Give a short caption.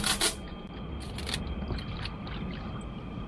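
Cotton baby clothes being dunked and pressed into a plastic basin of soapy water.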